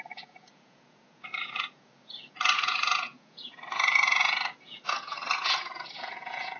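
Puma calling: a run of about four short pitched calls with brief gaps between them, the last one drawn out longest.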